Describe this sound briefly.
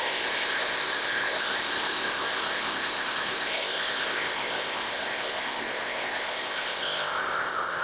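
Hand-held hair dryer blowing steadily on wet hair: a continuous rush of air with a faint steady whine underneath. The sound shifts slightly in tone from moment to moment as the dryer is moved.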